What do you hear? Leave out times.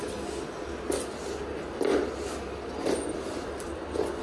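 Long-handled floor wiper worked over wet concrete, its head tapping and knocking against the ground with each stroke.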